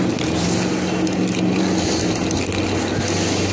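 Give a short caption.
Mountain bike rolling over asphalt: steady tyre and riding noise with scattered small clicks and rattles, over a steady low motor hum.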